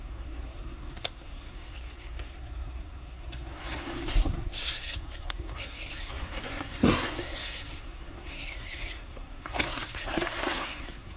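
Water splashing in irregular bursts beside a kayak, starting about three and a half seconds in, as a hooked largemouth bass thrashes at the surface.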